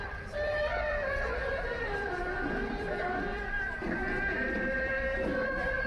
Heping Park, Shanghai - walking in the park
Various performances in the park, shǒu gǔ, Binaural recording, Zoom H6+ Soundman OKM II